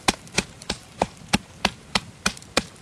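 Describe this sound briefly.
Wooden pestle pounding chili and spices in a wooden mortar.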